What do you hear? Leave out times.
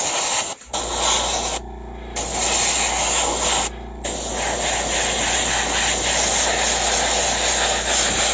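Airbrush spraying primer: a steady hiss of air and paint, stopped by a dozen or so short breaks as the trigger is let off and pressed again.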